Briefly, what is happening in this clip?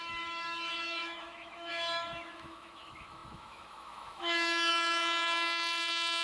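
Electric locomotive horn of an approaching Indian Railways WAP-4 sounding.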